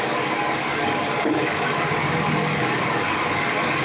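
Steady hissing rush of a gas stove burner heating a pot of jaggery syrup, with a single small click about one and a half seconds in.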